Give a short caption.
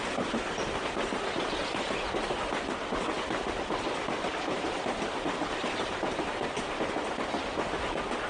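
Train in motion heard from inside a carriage: a steady rumble with frequent, irregular clicks and knocks of the wheels running over the rails.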